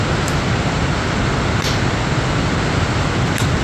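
Wood fire burning in a metal fire pit, logs crackling with three sharp pops: a faint one about half a second in, a loud one near two seconds and another near the end, over a steady hiss.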